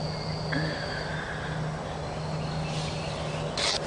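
Summer garden ambience: a steady low hum under an insect's high, steady buzz that stops a little over a second in, with a brief rustle near the end.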